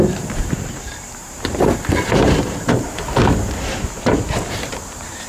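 Irregular wooden knocks and clunks of 2x4 lumber being handled and set in place: a sharp knock near the start, a quick cluster of knocks around two seconds in, then a few single knocks.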